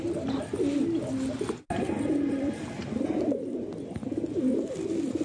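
A flock of domestic fancy pigeons cooing, many overlapping calls at once, with a split-second break in the sound about one and a half seconds in.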